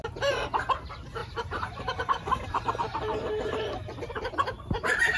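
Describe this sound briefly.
Backyard chicken flock clucking and calling in many short calls.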